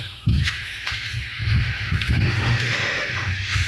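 Wind buffeting a phone's microphone: an uneven low rumble with a short bump about half a second in, and a hiss that swells in the second half.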